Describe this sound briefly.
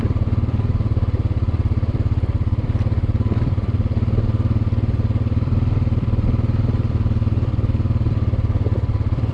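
Honda TRX-420 ATV's single-cylinder four-stroke engine running steadily while riding over a rocky trail, heard close up from the handlebars.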